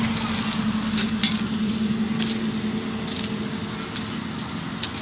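Wet nylon cast net being lowered onto the ground, giving scattered soft clicks, crackles and rustles from the mesh and its weighted edge, over a steady low engine hum.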